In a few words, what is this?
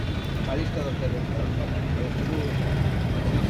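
engine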